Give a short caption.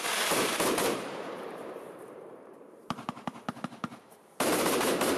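Lesli Dark Water compound firework battery firing in quick sequence: repeated launch reports and shell bursts with long runs of rapid popping and crackling, broken by brief lulls.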